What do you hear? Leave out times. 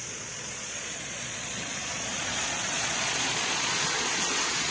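Lifted Mitsubishi Pajero 4x4's engine revving up and down under load as it drives off-road through mud.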